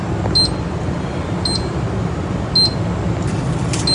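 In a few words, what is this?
beep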